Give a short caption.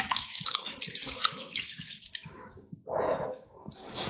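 Close-miked eating of noodles in a spicy chili broth: wet slurps and mouth sounds in quick repeated bursts.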